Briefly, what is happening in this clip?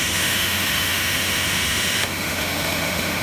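Drill press motor running with a steady hum while a 6 mm sintered diamond drill bit grinds through wet 8 mm glass, hole after hole.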